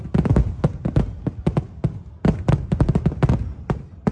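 Aerial firework shells bursting overhead in a rapid, irregular barrage of sharp bangs, several a second, that stops shortly before the end.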